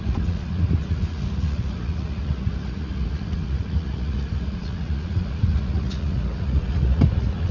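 Steady low rumble and hum of an Airbus A380 airliner cabin, with a few soft knocks near the seat.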